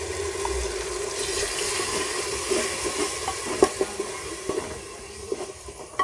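Wet onion paste sizzling in hot mustard oil in a pressure cooker as a wooden spatula stirs it, with a few knocks and scrapes of the spatula against the pot. The sizzle slowly dies down over the second half as the paste cools the oil.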